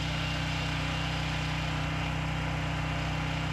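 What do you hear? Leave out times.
Small engine of a helical-pile installation rig running steadily, powering the hydraulic drive head.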